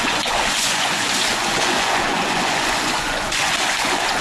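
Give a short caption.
Muddy water splashing and sloshing as an Asian elephant wallows and wades in a shallow pool and stream, with sharp splashes now and then.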